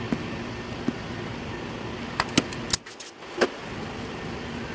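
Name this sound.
nail gun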